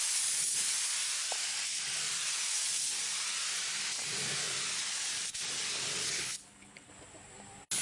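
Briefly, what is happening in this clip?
Steady spraying hiss.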